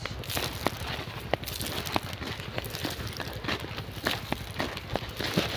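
Footsteps crunching over dry, cloddy field soil and crop stubble, a crisp step about every half second.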